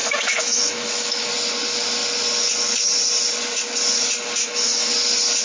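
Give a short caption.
Slow-speed dental polishing handpiece with a prophy cup running steadily on the teeth: a constant high hiss with a steady whine underneath.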